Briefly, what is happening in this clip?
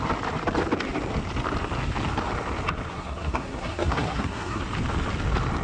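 Wind buffeting the microphone of a mountain bike on the move down a dirt singletrack, with tyres rolling over dirt and stones and frequent knocks and rattles from the bike over bumps.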